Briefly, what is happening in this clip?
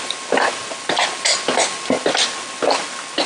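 Footsteps walking along a wooden parquet hallway floor.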